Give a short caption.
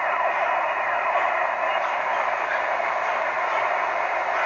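Receiver static from an Elecraft KX2 HF transceiver's speaker.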